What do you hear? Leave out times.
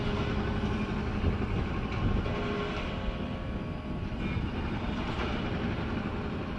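Passenger train running on the tracks, with a steady hum made of a few held tones.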